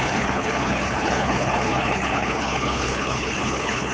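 Kubota MU4501's four-cylinder diesel engine running steadily under load at about 2000 RPM, driving a six-foot Shaktiman rotavator through the 540 PTO as its blades churn the soil.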